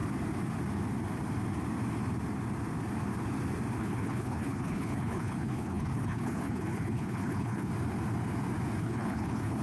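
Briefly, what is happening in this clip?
A row of propane flame-weeding burners on a tractor-drawn boom firing with a loud, steady rush, over a tractor engine running steadily.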